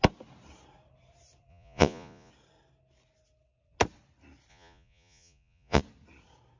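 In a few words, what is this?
axe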